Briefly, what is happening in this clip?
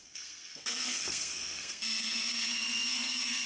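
Handheld cordless drill running against the metal frame of a chalkboard cabinet.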